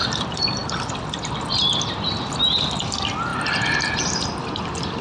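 Water from a small stone urn garden fountain trickling faintly, with separate drops plinking now and then.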